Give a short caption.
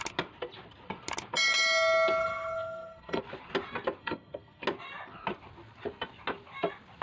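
A hard plastic scooter side cover being handled and pushed into place: a run of clicks and knocks.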